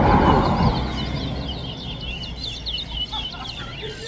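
Caged towa-towa (chestnut-bellied seed finch) singing a run of quick, high chirping notes, repeated again and again. A loud rushing noise swells in the first second and is the loudest sound.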